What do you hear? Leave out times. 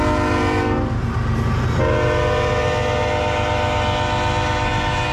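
Approaching diesel freight locomotives rumbling low and steady, their multi-note air horn sounding two long blasts, a short one and a long one, the grade-crossing signal.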